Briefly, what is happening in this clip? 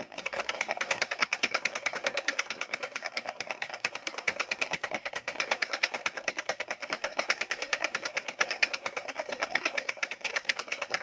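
Wire balloon whisk beaten rapidly around a bowl to whip a coffee mixture into froth: a fast, continuous clatter of the wires against the bowl.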